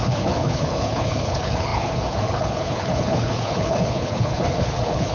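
Train noise of an Indian Railways ICF passenger coach: a steady rumble with a ringing hum and a few sharp knocks.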